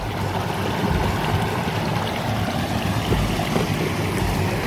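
Shallow stream water running steadily, an even rushing and trickling.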